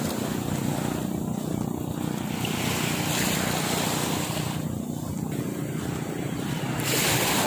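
Small waves washing up on a sandy shore, a steady rushing wash that swells and eases, with a louder rush near the end.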